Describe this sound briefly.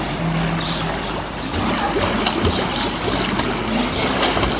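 Swimming pool water splashing and lapping as a swimmer kicks and moves at the pool edge, heard as a steady rushing haze.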